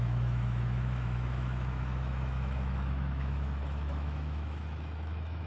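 Heavy diesel truck engine idling: a steady low drone that slowly fades over the second half.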